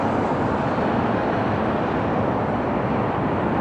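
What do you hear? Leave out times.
Airbus A380 on final approach heard from a distance.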